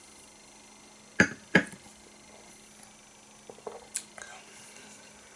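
A man drinking beer from a stemmed glass: two loud gulps close together about a second in, then a few small knocks and a light glass click as the glass is set down on the table, over a faint steady hum.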